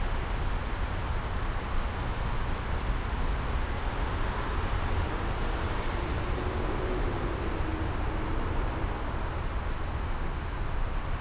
Soundscapes > Urban
Nighttime Crickets in Florida 1
A nighttime recording of crickets from an urban backyard in north Florida in December. Traffic can be heard low in the background.
crickets, florida, night, tallahassee, winter